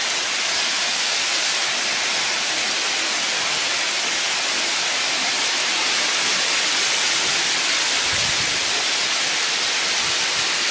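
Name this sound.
rain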